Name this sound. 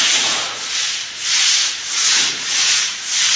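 paint roller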